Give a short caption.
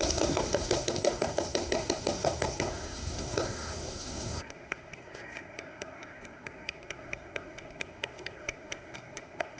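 Sliced onions sizzling in hot oil in an iron kadai while a metal ladle stirs them, clanking and scraping rapidly against the pan.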